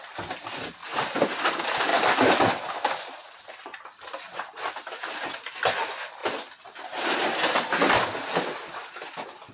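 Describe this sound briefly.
Horsehair plaster being broken and pried off wooden lath with a hammer and crowbar: irregular knocks and cracking, with plaster crumbling away from the wall throughout.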